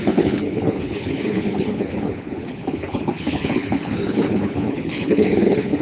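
Indian Railways sleeper coaches rolling past at low speed: steel wheels rumbling and clattering over the rails, with a sharper clack about four and a half seconds in.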